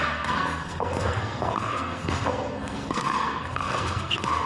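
Pickleball play on an indoor hard court: sharp pops of paddles hitting the plastic ball, several in a few seconds, mixed with shoe squeaks and footsteps, echoing in a large hall.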